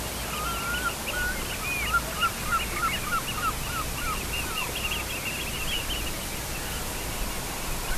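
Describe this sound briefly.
Small birds chirping and trilling throughout.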